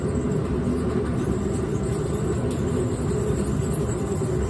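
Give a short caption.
Grain mill running steadily, crushing malted barley as it feeds down from the hopper.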